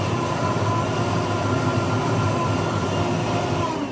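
Blendtec blender running, blending pancake batter with a steady motor whine. Near the end the motor winds down, its whine falling in pitch as it stops.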